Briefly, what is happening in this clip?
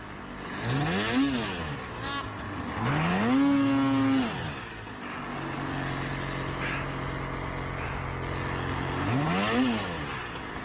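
Arctic Cat M8000 mountain snowmobile's two-stroke twin engine ticking over low.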